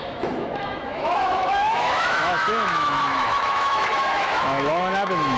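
Basketball game sounds in a gym: a ball bouncing on the hardwood and spectators calling out. The sound grows fuller after about a second. From about one and a half seconds in, one long high held call or tone sounds over it.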